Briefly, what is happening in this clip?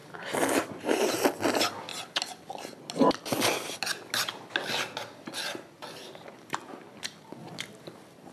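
A person eating dry instant noodles with chopsticks.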